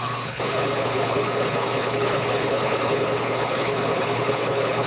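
A 12x36 metal lathe running with a twist drill turning in the chuck; about half a second in, the drill feeds back into the hole in the metal block clamped to the carriage and starts cutting, adding a rougher, grinding noise over the steady hum of the machine.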